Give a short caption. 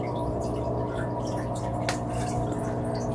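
Aquarium pump running with a steady hum, and water dripping and trickling at the surface.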